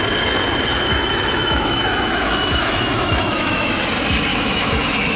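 Ilyushin Il-76's four turbofan engines as the jet flies low past: a steady, loud jet rush with a high whine that slowly falls in pitch as the aircraft goes by.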